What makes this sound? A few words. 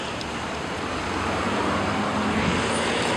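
vehicle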